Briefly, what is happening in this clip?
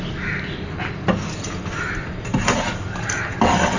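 Stainless steel mesh strainer stirring and scraping peanuts and rock salt around a black iron wok during dry-roasting, with irregular clinks and knocks of metal on the pan and the rattle of nuts and salt grains.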